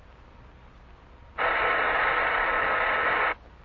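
A loud, steady hissing noise, like static, starts abruptly a little under one and a half seconds in, holds for about two seconds and cuts off suddenly, over faint background hiss.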